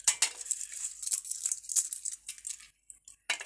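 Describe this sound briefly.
Dry-roasted jackfruit seeds being shelled by hand: the brittle husks crackle and snap, with small clicks and clinks of seeds and shell pieces against a plastic plate and an aluminium bowl.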